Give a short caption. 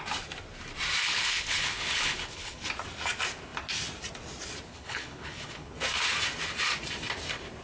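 Hands pressing and smoothing a folded Tant paper origami tessellation against a wooden table: irregular papery rubbing and swishing.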